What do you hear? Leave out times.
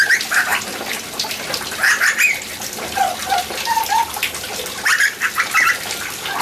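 Grey butcherbird singing.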